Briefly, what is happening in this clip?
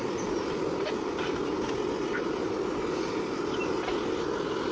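Handheld butane gas torch on a mini gas canister running with a steady rushing noise while it lights a small stove. A few sharp clicks break in.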